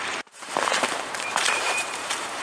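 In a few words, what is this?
stream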